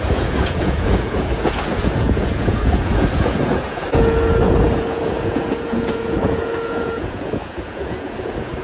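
Steam-hauled passenger train running along the track, wheels clicking over the rail joints. About four seconds in, a single steady whistle note sounds for about three seconds.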